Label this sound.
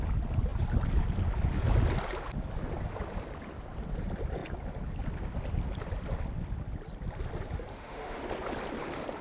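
waves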